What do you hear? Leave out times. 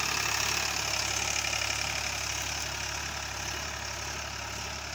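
Eicher 5660 tractor's diesel engine running steadily under load, hauling a fully loaded sugarcane trolley.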